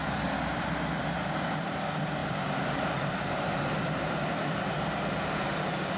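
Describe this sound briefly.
Engine of a 500 hp Claas Xerion 5000 tractor running steadily under load as it drives along, towing a heavy trailed drum wood chipper, a continuous drone with road and tyre noise.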